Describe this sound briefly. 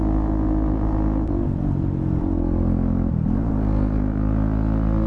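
Bajaj Pulsar NS200's 200 cc single-cylinder engine running through an aftermarket Akrapovic exhaust while riding, a loud, bassy exhaust note.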